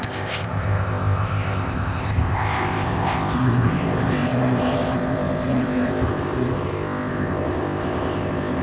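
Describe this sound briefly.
Federal STH-10 fire siren sounding, a steady multi-toned wail whose pitch slowly drifts downward.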